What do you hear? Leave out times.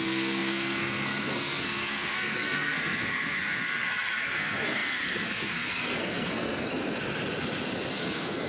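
Boeing 767-277 jet engines running loud and steady as the airliner taxis, with a high whine over the rush.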